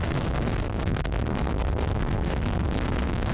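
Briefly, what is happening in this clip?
Steady wind rushing and buffeting on the microphone of a moving motorcycle at road speed, with the engine running underneath, and no change in level.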